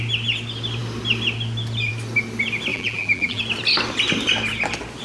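A brooder full of young meat chicks peeping continuously, many short high cheeps overlapping, over a steady low hum.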